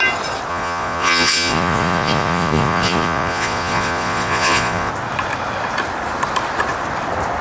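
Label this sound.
metal parts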